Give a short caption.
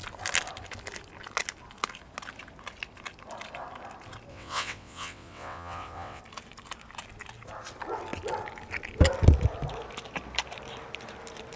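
Dog chewing and crunching raw chicken with bone, many short wet crunches and clicks from teeth on meat and bone.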